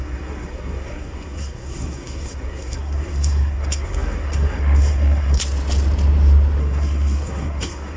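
Scissors snipping plant stems: a few sharp clicks about a second or two apart over a steady low rumble.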